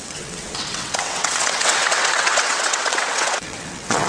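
Audience applauding: a dense patter of clapping that builds about a second in and stops abruptly near the end.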